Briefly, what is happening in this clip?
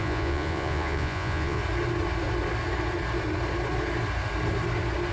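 Sunlu Terminator 3 3D printer running mid-print: a steady whir of its cooling fans with the stepper motors humming as the bed and print head move.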